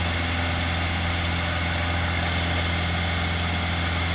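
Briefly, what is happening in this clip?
Single-engine light aircraft's engine and propeller running steadily in flight, heard from inside the cockpit.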